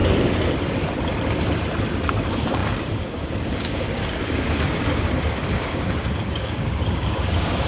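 Wind buffeting the microphone in a steady low rumble, over waves washing against a rocky shoreline.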